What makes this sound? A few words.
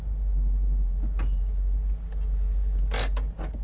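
van engine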